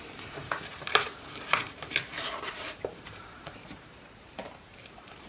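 Paper documents and a clear plastic sleeve being handled: faint rustling and crinkling with several short, sharp crackles, the loudest about one and one and a half seconds in.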